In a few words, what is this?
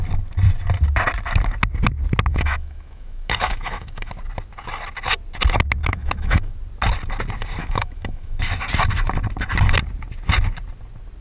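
RC plane motor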